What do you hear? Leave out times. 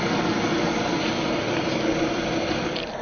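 Electric drivetrain of a 1/10-scale RC crawler on an SCX10 III chassis running, a steady motor-and-gear hum under a hiss.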